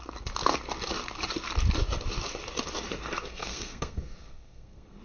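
Foil wrapper being peeled and crinkled off a chocolate surprise egg, a dense run of crackling that dies down about four seconds in.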